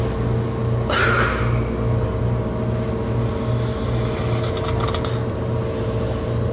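Steady low hum of the fishing boat's engine, pulsing about twice a second, heard below deck where a man lies asleep, with one brief hissing breath-like noise about a second in.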